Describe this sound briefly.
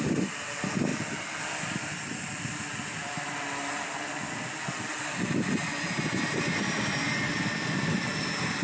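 Large multirotor drone hovering and flying close by: a steady hum from its propellers and electric motors.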